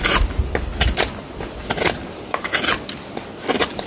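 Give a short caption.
SOG Tech Bowie knife slicing into wood in short strokes.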